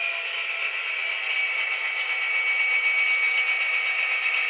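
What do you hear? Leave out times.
Soundtraxx Tsunami2 (TSU2) EMD-series sound decoder in an HO-scale Atlas SD24 model, playing a diesel locomotive running under way through the model's small on-board speakers. The sound is thin and has no bass.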